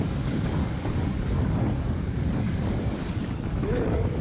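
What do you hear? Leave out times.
Wind buffeting the microphone over the rush of water and waves during kitesurfing, swelling and easing.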